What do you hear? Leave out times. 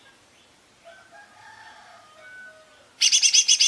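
Lesser green leafbird (cucak ijo mini) singing in phrases. Each phrase opens with a short harsh buzzy burst.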